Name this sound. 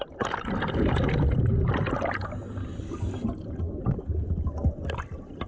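underwater bubbles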